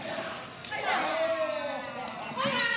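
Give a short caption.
Jianzi (feathered shuttlecock) kicked back and forth, with sharp taps off the players' feet echoing in a large hall, and people's voices calling out over them.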